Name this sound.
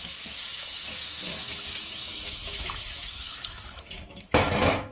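food preparation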